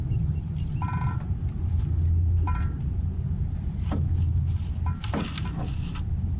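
Short bird calls, each well under half a second, come a few times over a steady low rumble. A brief rustling noise comes about five and a half seconds in.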